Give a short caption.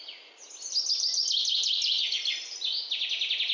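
Birdsong.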